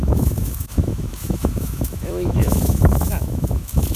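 Wind buffeting the microphone with a steady low rumble, over crackling and rustling of dry dead seedlings and roots being pulled from a plastic seedling tray.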